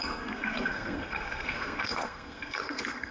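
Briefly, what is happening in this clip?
Bicycle ride on a wet road.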